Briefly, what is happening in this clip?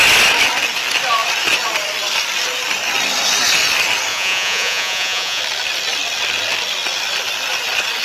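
A battery-powered toy train's small motor and gears run steadily, heard right on board.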